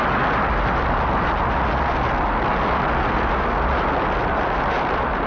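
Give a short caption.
Rocket engines firing.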